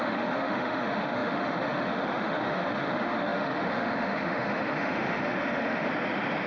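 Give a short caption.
A fumarole steam vent venting steam steadily and loudly in a continuous rushing hiss.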